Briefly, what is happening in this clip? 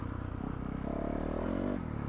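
2022 Yamaha YZ450F's single-cylinder four-stroke engine running on a dirt trail, its note rising and falling with the throttle in several short pulls.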